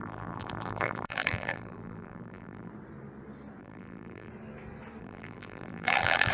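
Light metallic clicks and clinks of hand tools on a small motorbike engine under repair, over a steady low hum. About five and a half seconds in, a much louder, busier sound starts abruptly.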